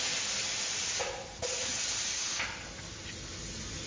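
Compressed air hissing from a tyre changer's pneumatic bead breaker as it works against the tyre's bead. The hiss starts loud, breaks off briefly about a second in, comes back, then drops to a softer steady hiss after about two and a half seconds.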